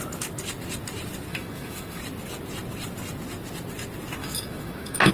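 Mostly near silence with faint small clicks and rubs as a screwdriver works the bolts on the metal clamps of a scissor-sharpening jig. One sharp metal click about four and a half seconds in.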